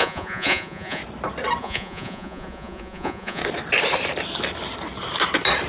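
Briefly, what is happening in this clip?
A metal fork clinking and scraping against ceramic bowls while udon noodles are eaten: irregular sharp clinks.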